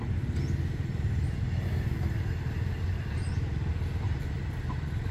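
Train of towed diesel railcars rolling slowly past, a steady low rumble.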